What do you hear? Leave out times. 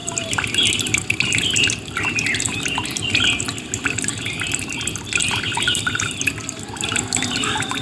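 Running water trickling and splashing: a dense, irregular patter of small dripping plinks over a steady low rush.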